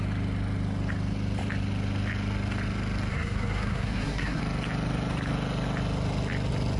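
Footsteps at a walking pace, about two a second, over a steady low hum.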